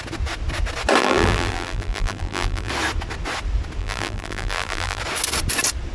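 Frying pan set down and shifted on a gas hob's grate, one short scrape about half a second in, followed by faint scattered ticks and crackles.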